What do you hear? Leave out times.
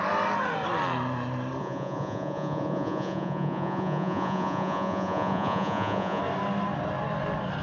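Several Lightning Rod stock-car engines running together on the oval, their pitches rising and falling as the cars rev through the bends.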